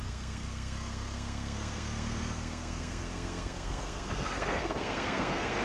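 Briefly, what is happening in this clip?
BMW GS adventure motorcycle's engine running at low road speed, its low hum drifting gently up and down with the throttle.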